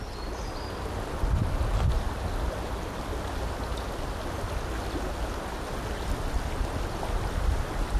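Shallow, rocky creek rippling and babbling over stones, a steady rush of water. A few low thumps stand out about one and a half seconds in and again near the end.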